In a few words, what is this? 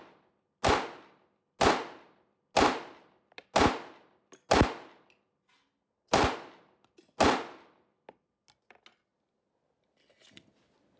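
pistol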